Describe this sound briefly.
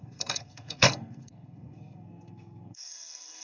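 A few light clicks and one sharp knock as a marker and square are handled on a steel bed rail.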